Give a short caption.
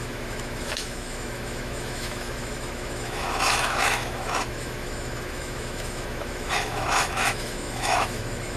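Pointed dip-pen nib scratching on paper in groups of short strokes, with pauses between them, as a name is written in calligraphy.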